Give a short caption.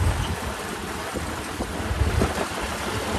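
Motorcycle engine running at steady cruising speed, under a continuous rush of wind noise with an uneven low rumble that swells and fades.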